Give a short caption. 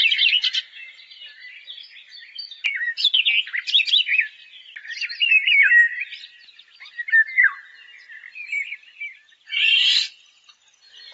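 Birds singing and chirping.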